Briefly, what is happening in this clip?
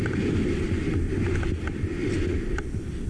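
Wind buffeting an action camera's microphone while skiing fast through deep powder, a dense low rumble with the hiss of skis cutting through the snow. The rumble drops out briefly a few times between turns.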